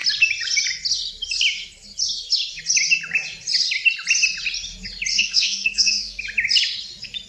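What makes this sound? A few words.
bird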